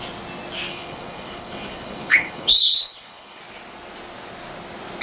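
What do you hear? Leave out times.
Red-billed leiothrix (Chinese nightingale) singing.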